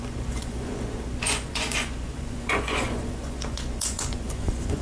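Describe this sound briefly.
Plastic Lego bricks and plates handled and pressed together by hand, with irregular clicks and clatters of pieces on a table.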